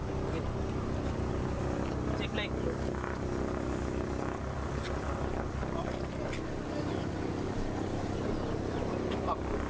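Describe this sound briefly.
A light aircraft's piston engine and propeller running at a steady drone.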